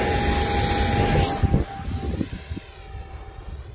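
Electric ducted fan of a 50 mm 3D-printed A-4 Skyhawk RC jet running at high throttle with a steady whine as it is hand-launched. The level drops sharply about one and a half seconds in as the jet flies off, and the whine carries on faintly.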